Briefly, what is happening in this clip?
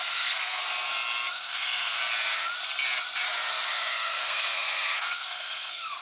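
A few sharp knocks of wooden parts set down on a workbench.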